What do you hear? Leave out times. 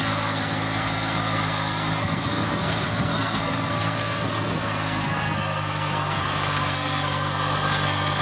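Compact tractor's engine running steadily at an even speed while it drives a rear-mounted mini rotavator (rotary tiller) tilling the soil.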